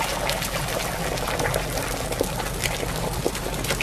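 Beaten egg poured in a thin stream into a hot small frying pan, setting as it lands: a steady sizzling hiss with scattered crackles.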